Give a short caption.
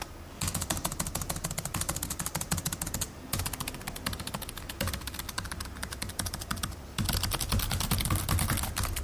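Typing on a Keychron K2 V2 mechanical keyboard with tactile Gateron Brown switches.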